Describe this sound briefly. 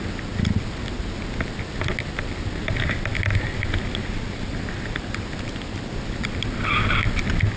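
Deep powder snow swishing softly under a rider gliding slowly downhill through the trees, with sharp clicks and knocks now and then.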